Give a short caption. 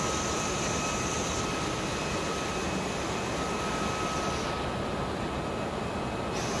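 Ship's engine-room machinery running: a loud, steady drone with a constant high-pitched whine on top of it.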